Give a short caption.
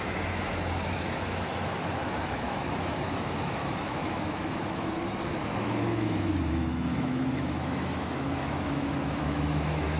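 Buses and city street traffic: bus engines pass close by and pull away.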